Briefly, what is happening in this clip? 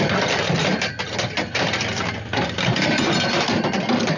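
Metal frame tubing clanking and rattling as the pieces are piled into a pickup truck bed, a dense run of metallic knocks.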